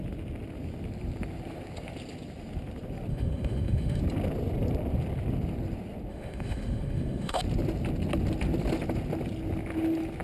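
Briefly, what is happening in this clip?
Mountain bike descending a dirt singletrack, heard from the rider's helmet.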